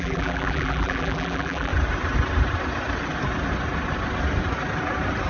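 Low steady rumble of vehicle engines idling at a closed level crossing, with a few brief louder low bumps about one and a half to two and a half seconds in.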